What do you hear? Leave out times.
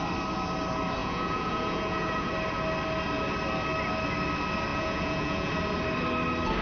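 Aircraft turbine running steadily: a loud whine of several held tones over a rough low noise.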